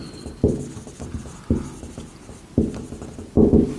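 Marker writing on a whiteboard: a series of short separate strokes, the loudest near the end.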